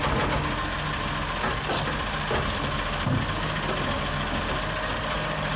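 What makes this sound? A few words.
garbage truck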